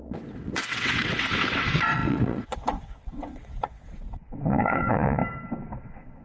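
A single shot from a Ruger Precision bolt-action rifle, its report trailing off in a long echo, with a short metallic ring about a second later. The bolt is then worked: a few light clicks, then loud metallic clacks with a brief ringing note about four and a half seconds in.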